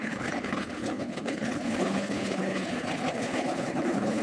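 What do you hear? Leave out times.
Lifted 4x4 mud-bogging truck's engine revving up and down repeatedly as it churns through deep mud.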